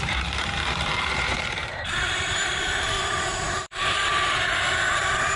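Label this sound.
toy truck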